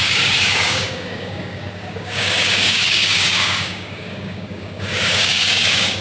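Board eraser wiping chalk off a blackboard in long hissing strokes. The wipes come in separate passes about every two and a half seconds: one ends about half a second in, one starts near the end, and two full strokes fall in between.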